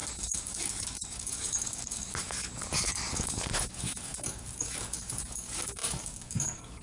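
Dog's claws scratching and scraping rapidly on the stone hearth of a fireplace as she digs with her front paws, with sharp clicks of claw on stone; the scratching stops about two-thirds of the way through.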